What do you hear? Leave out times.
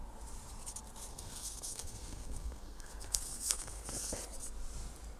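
Small paper cards being handled: light rustling with scattered soft clicks and taps.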